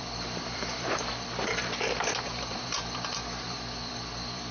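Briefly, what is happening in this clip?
Crickets trilling steadily, with two spells of light clicks, clinks and knocks from a metal mess kit and canteen being handled on a wooden table.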